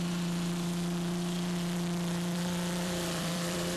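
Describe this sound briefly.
Diesel pulling tractor's engine at full throttle, hauling a weight-transfer sled down the track. The loud, steady engine note sags slightly in pitch a couple of times as the sled's load builds.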